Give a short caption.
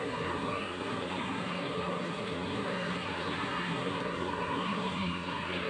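Farm tractor's diesel engine running steadily under load as it pulls a loaded trailer through paddy mud.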